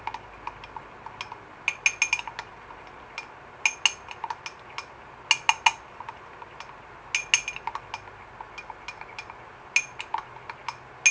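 A metal spoon clinking against the sides of a small cup while stirring coconut milk powder into mackerel broth to dissolve it. The clinks come in quick runs of several strikes every second or two, each with a short bright ring.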